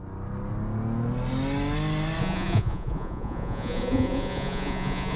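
Single-turbo BMW N54 straight-six (GT35 turbo) accelerating hard, heard from inside the cabin: the engine note rises through one gear, breaks off for a gear change a little under three seconds in, then rises again through the next gear.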